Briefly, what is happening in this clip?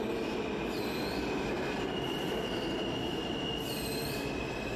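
New York City subway train pulling into an underground station, its wheels rumbling on the rails.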